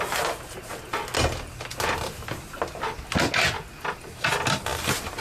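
Electrical cables being pulled and handled by hand: rustling and scraping, with a few sharp knocks, the loudest about a second in and again around three seconds in.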